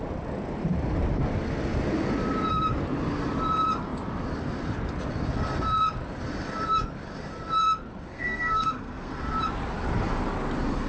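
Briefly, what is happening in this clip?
Street traffic and road noise heard while cycling.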